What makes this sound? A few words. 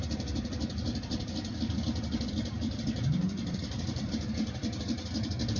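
car engine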